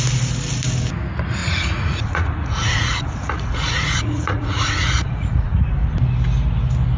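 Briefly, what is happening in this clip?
Ahi tuna steaks searing on a hot flat-top griddle.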